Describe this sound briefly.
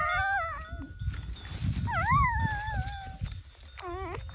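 Dog whining.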